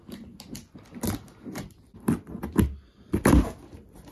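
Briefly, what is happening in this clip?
A cardboard shipping box being opened by hand: a run of short, irregular crackles and scrapes from the packing tape and cardboard flaps.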